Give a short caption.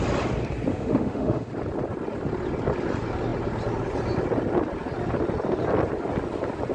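Steady rumble and road noise of a moving vehicle.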